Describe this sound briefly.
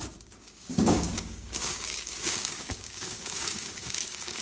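Large-bubble wrap around a glass bottle crinkling and rustling as it is handled.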